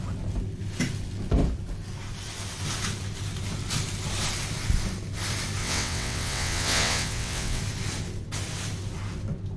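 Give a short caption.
Plastic bag rustling and crinkling in waves as it is pulled off a boxed speaker.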